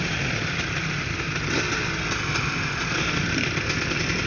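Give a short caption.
Two-stroke dirt bike engine running off-road, its pitch rising and falling as the throttle changes. Many short clattering knocks come through.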